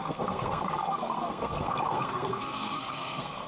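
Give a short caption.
Underwater sound picked up by a camera in its housing on a coral reef: a steady crackle and bubbling water noise.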